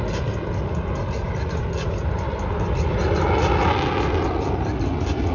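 F-16 fighter jet's engine noise as the aircraft flies overhead: loud and steady, with a faint whine in it, swelling a little about three and a half seconds in.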